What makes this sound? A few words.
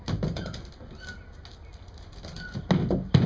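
plastic tub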